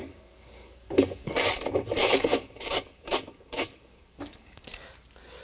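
A hand ratchet with a 7/16-inch socket and extension clicking in about half a dozen short bursts, mostly between a half and three and a half seconds in, as it loosens the agitator bolt of a top-load washer.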